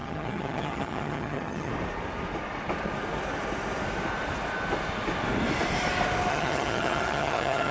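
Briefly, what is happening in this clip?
A CP passenger multiple-unit train running past along the station platform.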